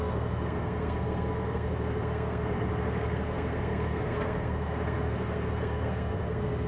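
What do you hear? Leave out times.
Inside a 2011 New Flyer D60LFR articulated bus cruising at freeway speed: the Cummins ISL9 diesel engine and Allison B500R transmission run steadily under tyre and road noise, with a steady whine over the low engine sound.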